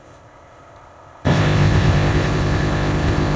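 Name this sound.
motorcycle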